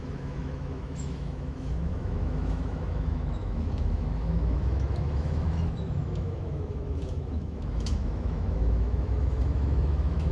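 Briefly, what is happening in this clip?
Diesel engine of a Jelcz 120M/3 city bus running, heard from inside the bus with a deep rumble.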